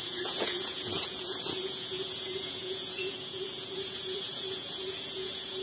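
Insects trilling steadily: one unbroken high-pitched tone, with a lower wavering tone beneath it and a few faint knocks about half a second in.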